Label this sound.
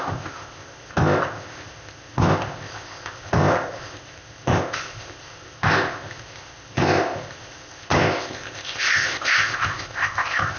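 bread dough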